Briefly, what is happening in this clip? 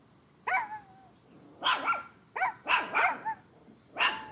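Small Chihuahua–Pomeranian mix dog barking: a dozen or so short high-pitched barks, mostly in quick clusters of two to four with pauses between.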